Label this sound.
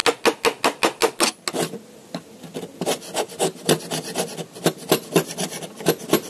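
hand saw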